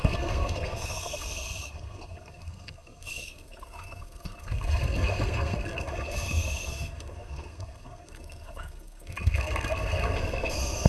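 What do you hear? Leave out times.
A scuba diver breathing through a regulator underwater.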